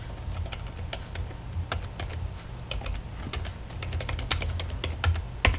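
Typing on a computer keyboard: a run of quick key clicks at an uneven pace, with one louder click near the end, over a low steady hum.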